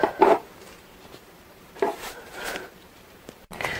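A few faint, short handling sounds, soft taps and rustles, with near silence between them; the sound drops out abruptly shortly before the end.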